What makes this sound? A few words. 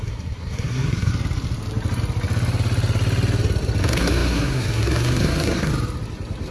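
motorcycle engine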